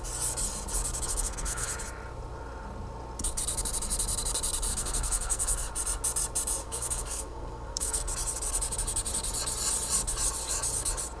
Sound effects > Objects / House appliances
OBJWrite-Blue Snowball Microphone Crayola Washable Dry Erase Marker, Writing Nicholas Judy TDC
A crayola washable dry erase marker writing.
Blue-brand, dry-erase, Blue-Snowball, write, crayola, washable, marker, foley